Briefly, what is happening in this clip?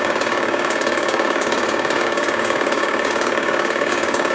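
Film projector running: a steady motor hum with the fine, even clatter of the film-advance mechanism. It does not change when the picture cuts.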